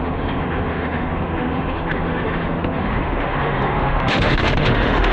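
Car driving, its steady road and engine noise heard through a dash-cam microphone. About four seconds in, a sudden loud burst of crashing noise lasts about a second and a half.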